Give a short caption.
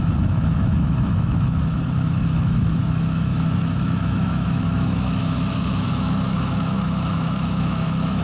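The Honda 690 V-twin engines of a Breeze 420 hovercraft running steadily at cruising power, with the rush of the propeller fans and air.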